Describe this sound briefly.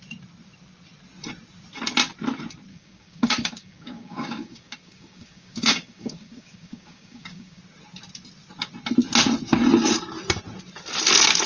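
Small hand rake scraping old peat-based potting soil out of a ficus ginseng's root ball, in short scratchy spells with sharp clicks as crumbs of soil drop onto a plastic tray.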